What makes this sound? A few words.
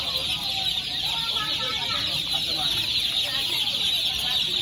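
chicks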